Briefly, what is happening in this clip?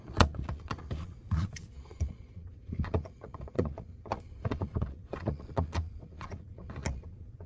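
Scattered clicks and small metallic rattles of a hand tool working loose the 10 mm screw at the base of a Mini Cooper S Convertible's rear seat.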